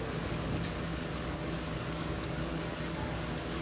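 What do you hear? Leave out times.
Steady background hum and hiss, like an electric fan or air conditioner running, with a few faint soft clicks.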